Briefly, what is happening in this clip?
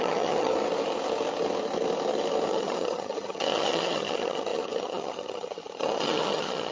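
Exposed springs of a spring reverb tank scraped and prodded with a thin wire and amplified through a feedback pedal, giving a harsh, dense noise drone with a steady hum underneath. The texture surges anew with sudden jumps several times.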